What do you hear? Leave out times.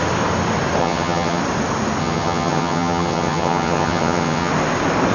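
Street traffic noise: vehicles passing on a road.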